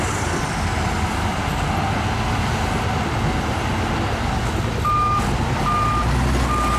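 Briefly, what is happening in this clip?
Shantui crawler bulldozer's diesel engine running steadily under load while it pushes dirt.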